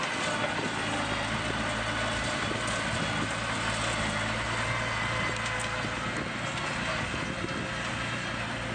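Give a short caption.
Heavy diesel engine of an earthmoving machine running steadily under load.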